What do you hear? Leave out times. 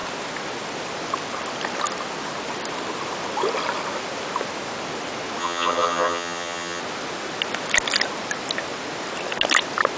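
Underwater sound picked up by a submerged camera.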